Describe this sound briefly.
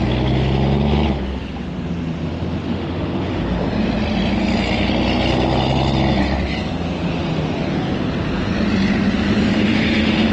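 Vehicle engine pulling away and accelerating through the gears, its pitch climbing and dropping back at each shift, over steady road noise.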